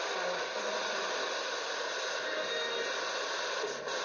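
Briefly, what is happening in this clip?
FM radio static hissing from a portable receiver's speaker as it is tuned between stations, stepping past 89.6–89.9 MHz with no signal.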